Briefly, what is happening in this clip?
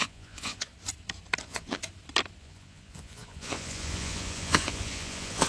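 Cooking sounds: a utensil scraping and knocking against a cooking vessel in a run of sharp clicks, with some sizzling of frying food.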